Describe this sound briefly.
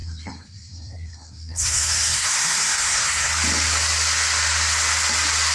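Water spinach (kangkung) hitting hot oil in a wok.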